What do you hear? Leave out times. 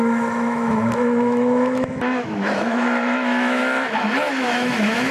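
Skoda Fabia S2000 rally car's engine at full throttle, revs climbing steadily and dropping sharply at each upshift.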